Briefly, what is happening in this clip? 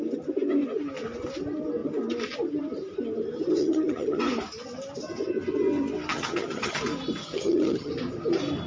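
Several caged ringneck doves cooing, low rolling coos overlapping almost without a break. A few sharper clicks and short chirps sound above them.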